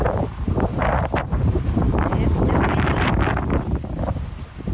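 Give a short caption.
Wind buffeting the microphone in uneven gusts, over pool water splashing and churning as swimmers move about.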